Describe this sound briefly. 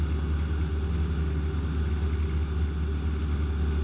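Cessna 172R's four-cylinder Lycoming engine and propeller running steadily in flight, heard from inside the cockpit as an even, strong low hum.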